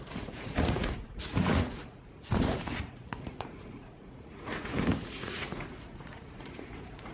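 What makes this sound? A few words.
fabric sleeve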